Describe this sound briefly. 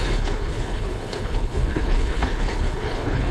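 Wind rumbling on a bicycle-mounted GoPro's microphone, together with the bike's tyres running on pavement.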